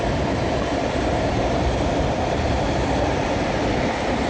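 Steady rushing airflow noise inside a sailplane's cockpit in flight.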